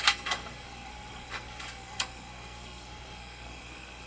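A few light sharp clicks of test leads and clips being handled, three close together at the start and two more single clicks a little later, over a steady low hum.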